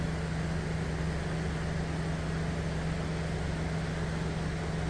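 Steady cabin noise inside a car waiting in traffic: an even low hum with a hiss over it.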